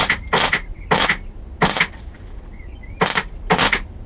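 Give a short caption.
MIG welder laying a run of short tack welds along a steel car-body panel seam, the outer A-post of a Triumph Vitesse.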